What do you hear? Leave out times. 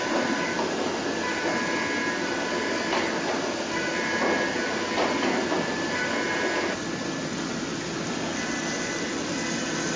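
Hwacheon L1 2500 double-column machining center milling AL6061 aluminium with a 10 mm flat endmill at 10,000 rpm: a steady whine of several fixed tones over a steady hiss.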